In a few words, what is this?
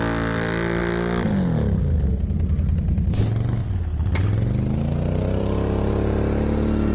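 ATV engine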